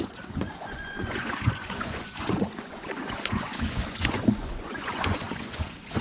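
A small boat being rowed: irregular knocks and thuds of the oars and hull with water sounds, and a brief squeak about a second in.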